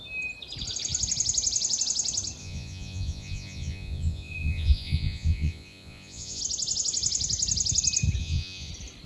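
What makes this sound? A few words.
bird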